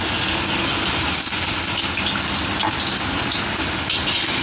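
Small chopped aromatics frying in hot oil in a black wok: a steady sizzle with scattered pops and crackles, busiest about one and a half seconds in and again near the end.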